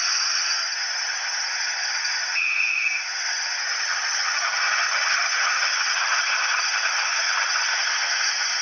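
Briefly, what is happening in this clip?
Hornby HM7000 sound decoder playing the W1 steam locomotive sound file through the small kit-supplied speaker.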